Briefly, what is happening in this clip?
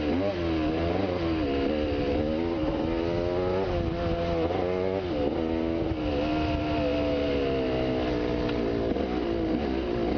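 Off-road motorcycle engine ridden hard over rough ground, close to the rider, its pitch rising and falling over and over as the throttle opens and shuts and the gears change.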